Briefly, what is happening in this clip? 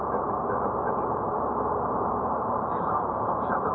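Steady road, tyre and engine noise inside a Suzuki Swift's cabin as it drives along an unpaved road.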